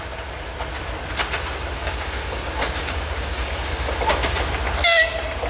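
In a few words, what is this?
passenger train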